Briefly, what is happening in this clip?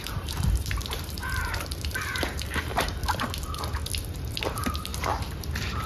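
Crows cawing repeatedly, with the drips and wet splashing of a soaked Shih Tzu's coat being rubbed by hand.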